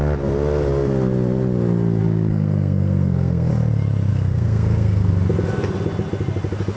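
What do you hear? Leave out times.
Single-cylinder 155 cc motorcycle engine running under way, heard from the rider's seat. Its pitch rises and falls with throttle and gear changes.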